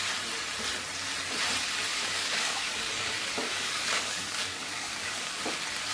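Chicken, egg and vegetables sizzling in a nonstick wok over a high flame, stirred and tossed with a silicone spatula that scrapes and knocks against the pan now and then.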